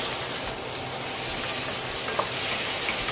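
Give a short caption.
Chicken liver and gizzard sizzling in hot oil in a stainless steel pot as they are stirred, a steady hiss with a few faint clicks of the spoon against the pot.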